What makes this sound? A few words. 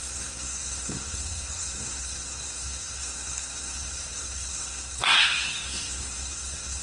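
baseball bat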